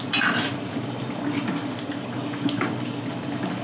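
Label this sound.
ladle stirring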